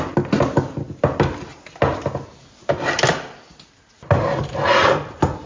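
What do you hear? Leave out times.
Plastic food container with a frozen block of ice inside being knocked and worked against a kitchen sink to free the ice.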